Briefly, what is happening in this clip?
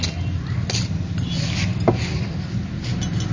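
Clay bricks being scraped and knocked against each other by hand, with small steel spoons clinking against them.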